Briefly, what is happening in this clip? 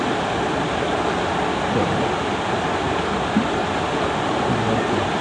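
Steady rushing of a shallow river running over rocks.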